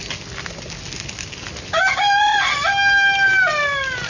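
Rooster crowing once, a cock-a-doodle-doo starting about two seconds in. The crow rises in steps, holds its pitch, then slides down and fades at the end.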